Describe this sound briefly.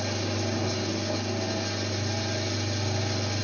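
Electric drill running steadily, its bit boring a pin hole through a wooden parang handle.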